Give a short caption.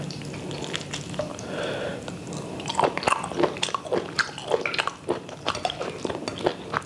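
Close-miked mouth sounds of a person chewing rice and chicken curry eaten by hand, with many small clicks throughout.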